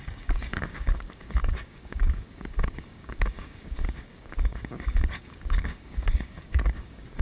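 Footsteps of a person walking on dry grass, heard as dull thumps through a body-worn camera, about two a second.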